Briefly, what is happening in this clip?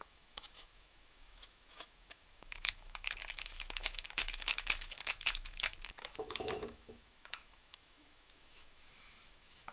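A plastic snack pouch being torn open by hand and crinkled.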